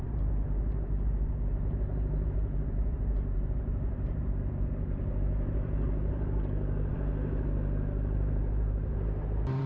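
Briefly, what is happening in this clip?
Engine and road noise heard from inside the open rear cabin of a songthaew pickup-truck taxi on a winding hill road: a loud, steady deep rumble with the engine note rising and falling.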